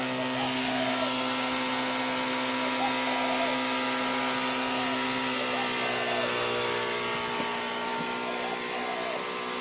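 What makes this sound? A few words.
water pump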